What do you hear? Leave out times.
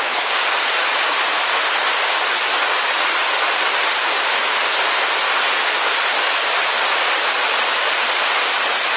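Steady rush of water from a forest waterfall, falling and splashing without a break.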